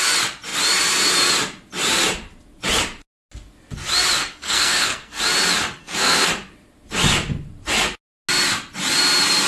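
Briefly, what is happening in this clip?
Cordless drill driving screws through cement board into the subfloor: a string of short runs, each a whine that spins up and winds down, the later runs longer, with abrupt breaks between them.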